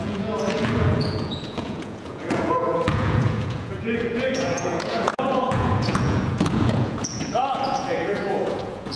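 A basketball is dribbled and bounces on a hardwood gym floor, with short high-pitched sneaker squeaks and players' voices echoing in the gymnasium.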